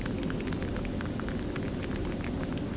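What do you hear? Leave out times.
A rabbit licking and lapping up applesauce: many small, quick, wet clicks of tongue and lips, over a steady low hum.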